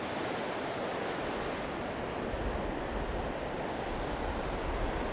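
Surf washing in and out over shallow water, a steady wash of noise, with a low rumble coming in about halfway through.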